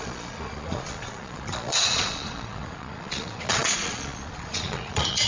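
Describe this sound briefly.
Sharp clicks of golf clubs striking balls, three in all.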